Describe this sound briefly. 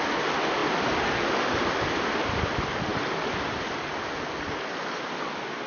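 Steady rushing of the Boyne River's flowing water.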